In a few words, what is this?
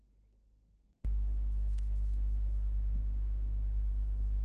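electrical hum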